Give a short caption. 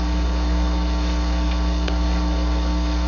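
Steady electrical hum with a stack of overtones, the kind of mains hum picked up by a sound system or recording chain.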